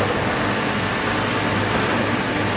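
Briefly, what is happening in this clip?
Diesel engine of a Liebherr R 964B crawler excavator running steadily under load as it digs and loads a dump truck.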